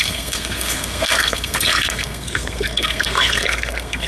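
Water in a basin splashing and dripping in small, irregular bits as hands rub and rinse whole pomfret fish; a stream of poured water stops right at the start.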